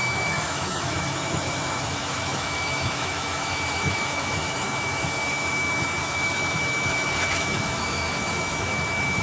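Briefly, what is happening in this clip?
A machine runs steadily with a whirring hiss and a thin, high whine that holds one pitch throughout.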